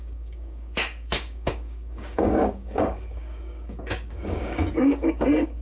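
Palm slapping the bottom of an upside-down salsa jar to shake salsa into a bowl of meatloaf mix: about six sharp smacks over three seconds, the last two the heaviest. Near the end, a kitchen drawer of utensils is pulled open with a clatter.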